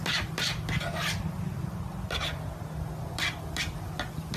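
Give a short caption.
Glue-and-borax slime being mixed by hand in a plastic bowl.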